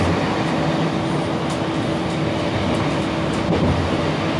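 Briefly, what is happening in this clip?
Passenger train running along the line, heard from inside the carriage: a steady rumble of wheels on rails with a constant hum.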